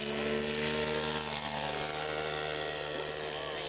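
Small engine of a radio-controlled model autogyro running at high throttle through its takeoff run and lift-off. It is a steady engine note whose pitch dips slightly as it passes, loudest about a second in.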